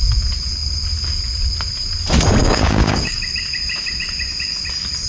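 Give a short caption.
Night insect chorus.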